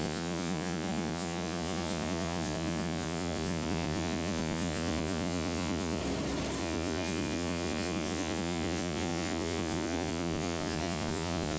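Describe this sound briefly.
Small-block Chevrolet 383 stroker V8 running on an engine dyno at a steady speed, its note holding constant with no revving up or down.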